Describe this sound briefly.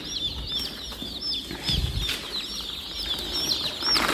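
A boxful of chicks peeping continuously, many short high peeps overlapping into a steady chorus.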